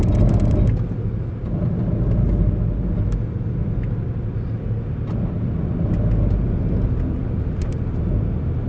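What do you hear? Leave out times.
A Land Rover heard from inside the cabin as it creeps down a snowy lane under hill descent control, its engine a steady low hum over the tyre noise. A few short buzzing bursts come from the ABS and traction control working the brakes on the snow.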